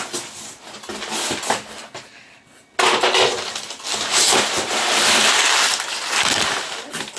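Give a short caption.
A large cardboard shipping box being cut open and handled: scattered scrapes, knocks and crinkling of cardboard and packing.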